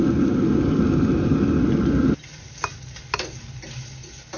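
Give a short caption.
Metal tongs clicking and scraping on a pellet grill's cooking grate as meat is placed and moved. A loud steady rushing noise.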